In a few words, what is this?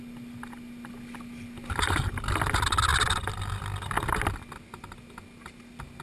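camera handling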